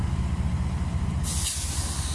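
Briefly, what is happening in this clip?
Diesel locomotive idling with a steady low rumble.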